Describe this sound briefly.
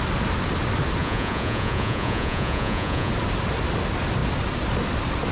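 Steady rush of river water and waterfall, an even noise with no pitch.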